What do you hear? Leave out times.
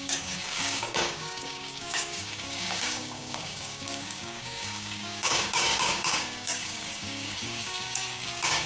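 Steel spatula stirring and scraping cubed pumpkin and potato through a masala in a steel kadai.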